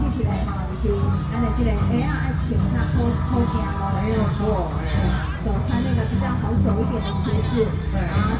Dajia Jenn Lann Temple, 大甲區大甲里 - In the square of the temple
Temple fair, In the square of the temple
24 March 2017, 15:51